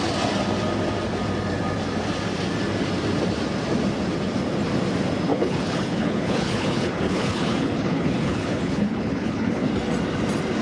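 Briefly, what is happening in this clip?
Diesel freight locomotive D-2352 running under power as it approaches and passes, its engine hum growing steadily louder.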